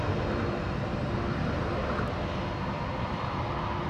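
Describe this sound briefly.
Jet engine noise of a four-engined Boeing 747-400F freighter, slowly fading.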